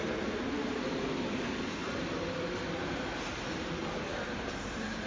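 Steady hum and hiss of a large canteen hall, with faint distant voices and a few light clicks of crockery or utensils in the second half.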